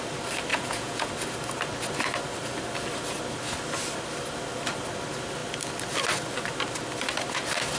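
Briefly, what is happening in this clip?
Rubber bands being stretched over and fastened around two felt insoles with fleece sandwiched between them: scattered short clicks and handling noises at an irregular pace.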